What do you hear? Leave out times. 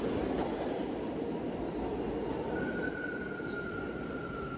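A Bombardier R179 subway train pulls into an underground station and brakes, with a loud rumble and clatter of wheels on rail.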